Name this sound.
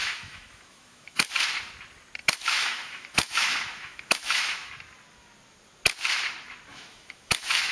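rifle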